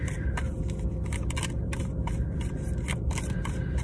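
Steady low hum inside a car's cabin, with faint scattered clicks and rustles.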